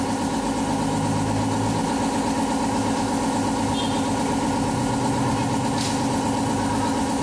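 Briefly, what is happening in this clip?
A motor running with a steady, unchanging hum.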